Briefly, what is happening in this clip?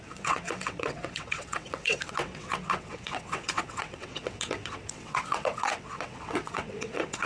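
Crisp crunches and chewing, close to a clip-on microphone, as pieces are bitten off a brittle grey gullak-shaped shell.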